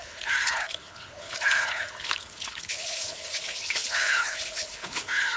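Crows cawing: a run of short, harsh caws, roughly one a second, with a lull midway.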